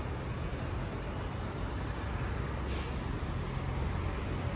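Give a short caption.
Traffic on a busy city street.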